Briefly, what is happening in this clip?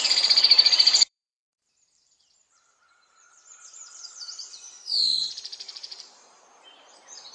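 Small birds chirping and twittering in a dense, high-pitched chorus.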